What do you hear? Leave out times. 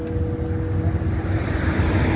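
Airplane passing overhead.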